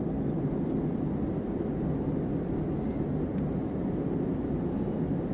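Cabin noise of an Airbus A320-family airliner climbing after takeoff: a steady, deep rumble of engines and airflow heard from a window seat.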